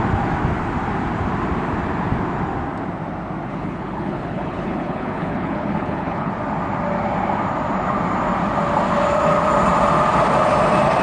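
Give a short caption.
Train running through a railway station, with the noise of wheels on rails.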